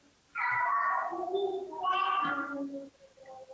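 Two faint, drawn-out pitched calls, each about a second long, the first about half a second in and the second about one and a half seconds in.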